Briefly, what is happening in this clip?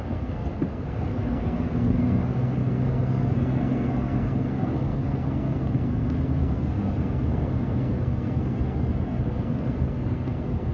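Car driving on a snow-covered road, heard from inside the cabin: steady engine drone and road noise.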